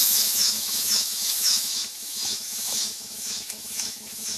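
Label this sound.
insects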